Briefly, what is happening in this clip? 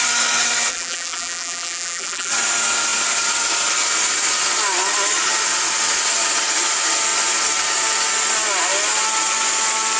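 ORPAT mixer grinder's motor running at full speed with its small stainless-steel dry-grinding jar, grinding a dry ingredient into a fine powder. A loud, steady whine runs over the noisy rush of the grinding.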